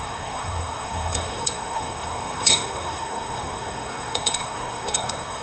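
Small plastic toy pieces clicking as a clear plastic cat-shaped piece is set into a miniature plastic utensil stand: one sharp click about two and a half seconds in is the loudest, with a few lighter ticks before and after it.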